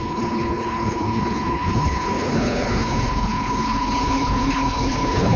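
HVAC chiller plant machinery running steadily: an even rushing noise with a constant high whine and a lower hum.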